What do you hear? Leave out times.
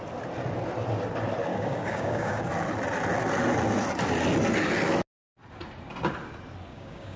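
Skateboard wheels rolling on asphalt.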